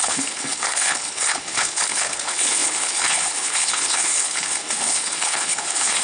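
Plastic bubble wrap crinkling and crackling as it is handled and cut open with a cutter, a continuous run of small sharp crackles.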